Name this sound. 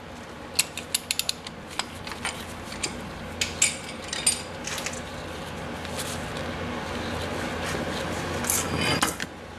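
wheel hub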